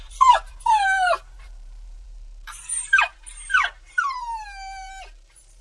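Pitbull puppy crying: high whining yelps that fall in pitch. Three come close together at the start and three more from about three seconds in, the last drawn out for about a second.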